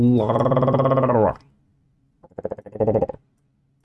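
A man's drawn-out, howl-like vocal sound, one long low note held for about a second and a half, followed about two and a half seconds in by a shorter, wavering one.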